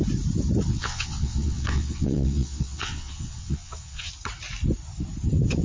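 Basketball bouncing on asphalt, sharp slaps at an uneven pace of about one a second, over a steady low rumble.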